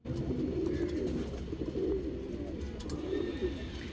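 Domestic pigeons cooing, low rising-and-falling coos one after another, following a split-second gap at the very start.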